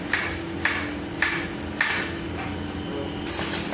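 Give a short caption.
Chef's knife chopping vegetables on a plastic cutting board.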